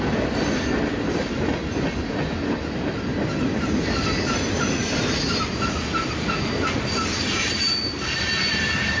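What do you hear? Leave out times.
Freight cars of a Louisville & Indiana Railroad train rumbling steadily through a grade crossing: a continuous low rolling noise of wheels on rail, with thin high wheel squeal coming and going.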